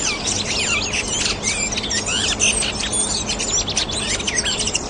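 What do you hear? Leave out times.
Redwing flock chattering: many short, high chirps overlapping without pause.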